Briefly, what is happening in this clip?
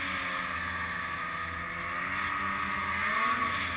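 Snowmobile engine running under way along a trail.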